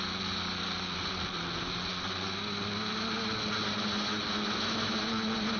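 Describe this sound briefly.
The motor of a small vehicle running steadily as it drives over grass, with a continuous hum whose pitch drifts gently up and down with speed, and a thin steady high whine.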